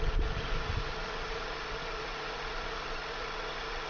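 Panasonic NV-HD635 VHS recorder's tape transport running in high-speed forward wind, its head drum, capstan and reels making a steady mechanical hum. A low thump about half a second in, as the mechanism shifts into the wind.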